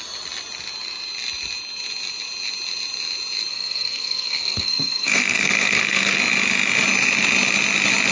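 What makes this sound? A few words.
angle grinder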